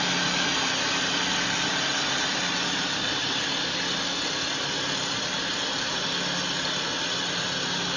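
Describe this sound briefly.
Three-spindle CNC wood lathe running and cutting, its spindles turning three wooden blanks as the cutters shape them into balusters. A steady machine drone with a low, slowly pulsing hum under the cutting hiss.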